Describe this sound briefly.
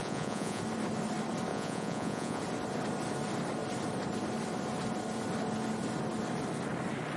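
Small boat's outboard motor running at a steady cruising speed, a constant drone, over the rush of water and wind on the microphone as the hull runs.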